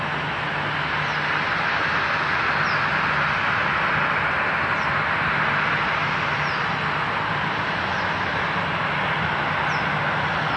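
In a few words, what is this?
jet engine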